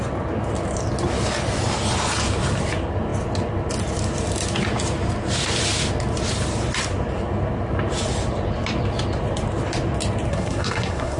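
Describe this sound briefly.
Clear plastic protective film on a diamond-painting canvas rustling and crinkling as it is handled and smoothed by hand, with scattered light taps, over a faint steady hum.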